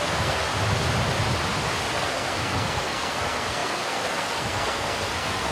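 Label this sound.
river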